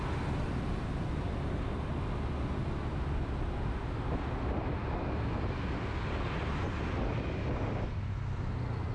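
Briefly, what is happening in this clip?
Steady city street traffic heard from a moving bike: the engines of motorbikes and cars mixed with road noise.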